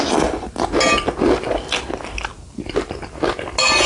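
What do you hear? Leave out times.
Close-miked mukbang eating sounds: chewing and crunching a mouthful of lontong padang with gulai curry, in irregular bursts, with a spoon now and then scraping and clinking on the plate.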